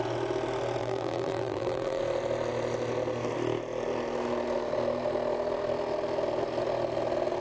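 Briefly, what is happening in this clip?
Metabo HPT CR18DAQ4 18-volt cordless one-handed reciprocating saw with a jigsaw blade, cutting through plywood: its short-stroke blade and motor run steadily and loudly.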